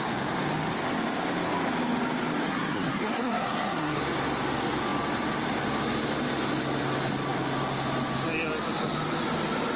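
Northern Class 150 Sprinter diesel multiple unit accelerating away from the platform and passing close by, its diesel engines running steadily under power.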